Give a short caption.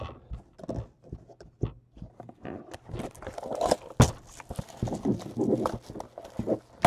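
Hands handling and opening cardboard trading-card boxes on a tabletop: a string of knocks and scraping as the boxes are moved and set down.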